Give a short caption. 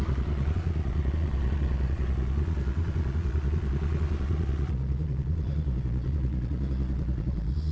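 Side-by-side UTV engine running at low speed while crawling over rocks, heard from the cab as a steady low rumble.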